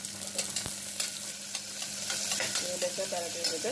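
Sliced onions sizzling in hot oil and ghee in an aluminium pressure cooker, stirred with a perforated steel ladle that clinks against the pot several times.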